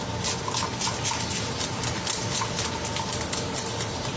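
Irregular small clicks and scrapes of a knife cleaning fish at a sink, several a second, over a steady low hum.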